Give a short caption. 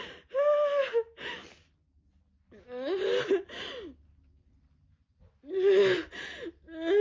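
A woman sobbing: high, wavering cries in repeated bursts broken by gasping breaths.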